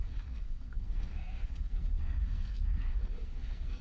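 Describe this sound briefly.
Kayak paddle strokes splashing in the water, with water lapping along the hull, over a steady low rumble.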